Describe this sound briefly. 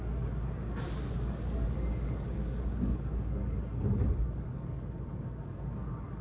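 Hankyu commuter train car standing at a station platform, with a steady low hum.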